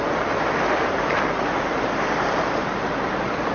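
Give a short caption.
Steady rushing, grinding noise of broken sea ice churning and scraping along a ship's hull as the ship breaks through thick sea ice, with a few faint knocks.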